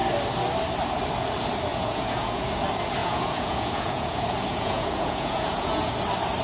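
Steady rumbling background noise, with a few small clicks in the second half.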